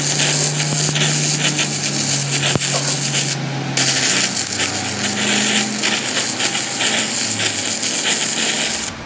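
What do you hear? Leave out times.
Electric arc welding on a truck rear axle flange, building up weld metal in the hub: a dense crackling hiss over a low steady hum.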